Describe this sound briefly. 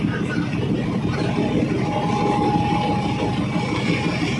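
Steady low rumble of a large ro-ro passenger ferry's engines as it manoeuvres slowly alongside a pier.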